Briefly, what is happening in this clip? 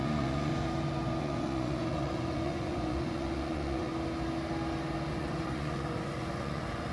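Steady drone of a forage harvester chopping maize.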